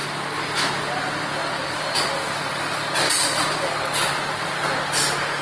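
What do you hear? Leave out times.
Large drum-style floor fan running: a steady whoosh with a low hum. Several short, sharp sounds break over it.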